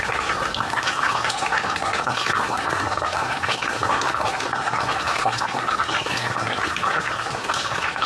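Pots simmering on a stovetop: a steady bubbling with many small pops of liquid cooking, from the pot roast's sauce and the pan of boiled vegetables.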